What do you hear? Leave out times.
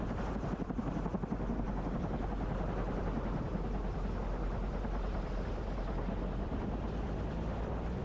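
Homemade gyrocopter's engine and propeller running steadily, with the rotor turning overhead and wind rushing past as it rolls along the road. A low hum in the mix rises and falls a few times.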